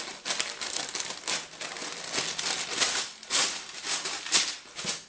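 Tissue paper being handled and folded back, rustling and crinkling in irregular bursts.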